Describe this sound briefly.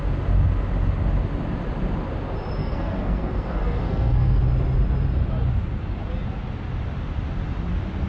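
City street traffic noise: a steady low rumble of passing cars and buses.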